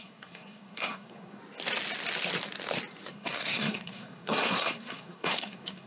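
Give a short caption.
Packaging handled and unwrapped by hand.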